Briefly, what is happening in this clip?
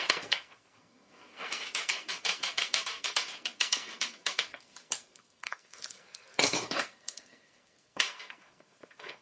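Liquid glue pen dabbed onto a small die-cut paper strip on a craft mat.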